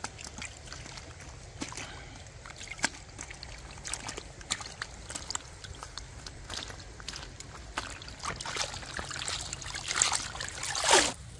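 River water splashing and sloshing as a wicker basket of mushrooms is swished and rinsed by hand in the shallows: small irregular splashes throughout, building to a louder stretch of sloshing near the end.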